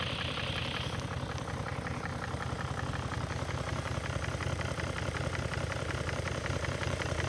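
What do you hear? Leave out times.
BMW M62B44TU 4.4-litre V8 idling steadily with the bonnet open. The engine is due for a timing chain replacement and a VANOS rebuild.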